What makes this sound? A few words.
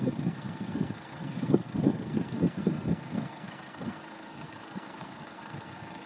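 engine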